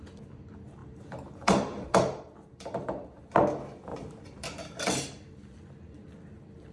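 Holstein cow eating pancakes off a plate on a wooden table: several loud, sudden noisy bursts from its muzzle at the plate in the middle stretch, then quiet.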